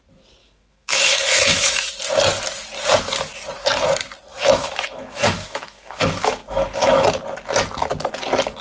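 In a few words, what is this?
slime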